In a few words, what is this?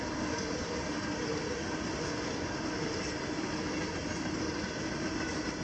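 freight train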